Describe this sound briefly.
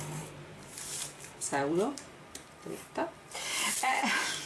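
A pencil drawn along a ruler on baking paper, scratching in a few short strokes.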